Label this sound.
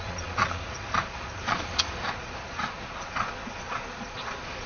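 horse hooves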